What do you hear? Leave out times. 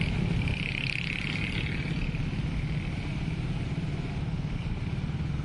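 Motorcycle and car engines running steadily as road traffic drives over a railway level crossing.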